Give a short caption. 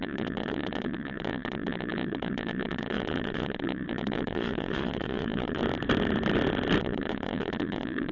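Riding noise picked up by a camera mounted on a mountain bike: a steady rush of wind and tyres with constant small rattles and knocks from riding over a rough dirt track, swelling louder a couple of times.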